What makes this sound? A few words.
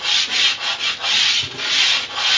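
pastel rubbing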